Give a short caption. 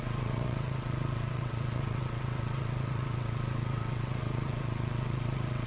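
Micro excavator's small engine running steadily while the boom, arm and bucket are worked.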